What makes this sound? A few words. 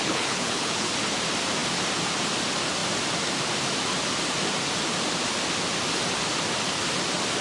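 flowing water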